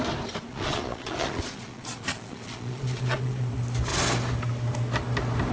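Kitchen handling sounds: scattered light taps, clicks and short scrapes as a chef's knife and raw chicken breast are picked up and handled on a wooden cutting board, with a brief scrape about four seconds in. A steady low hum comes in about three seconds in and stays as the loudest sound.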